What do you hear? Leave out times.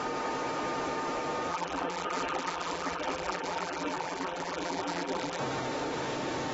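Single-engine propeller aerobatic plane's engine and propeller running loudly and steadily, heard from inside the cockpit.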